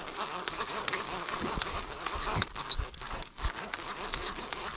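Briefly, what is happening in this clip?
Baitcasting reel being cranked as line is wound in, with rustling handling noise and small clicks.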